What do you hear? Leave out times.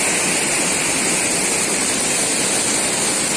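Steady rushing of a stream of water flowing over rocks.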